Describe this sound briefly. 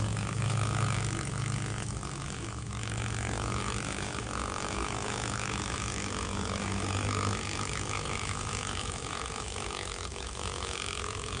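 Male silkworm moth fluttering its wings rapidly against a paper towel: a fast, papery ratcheting flutter.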